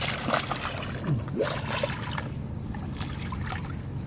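Seawater splashing and sloshing irregularly around people standing in the water, over a steady low hum.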